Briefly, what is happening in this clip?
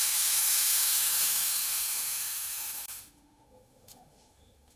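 Electric angle grinder fitted with a chainsaw converter bar and chain, running at full speed with a steady high whir.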